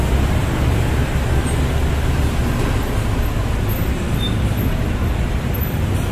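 Steady street traffic noise: a low, even rumble of passing road vehicles with no distinct events.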